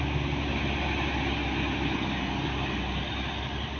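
Diesel tour bus engine running as the bus drives away around a bend, its low steady drone slowly fading.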